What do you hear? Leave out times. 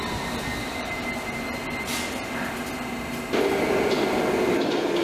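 London Underground trains running through station platforms.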